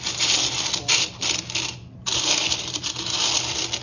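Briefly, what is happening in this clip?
Quarters being raked and stirred by hand in the coin tray of a bulk candy machine: a dense, continuous jingling and clinking of coins.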